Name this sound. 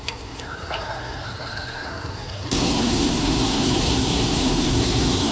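air compressor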